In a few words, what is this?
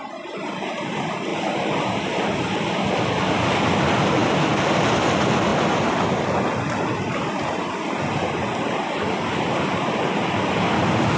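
ocean waves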